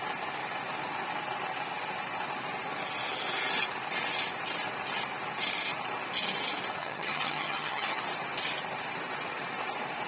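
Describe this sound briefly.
Wood lathe running steadily while a turning chisel cuts into the spinning wooden sofa leg, in a series of short hissing, scraping strokes.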